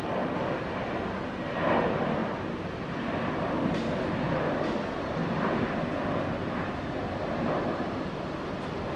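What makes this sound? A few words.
jet airliner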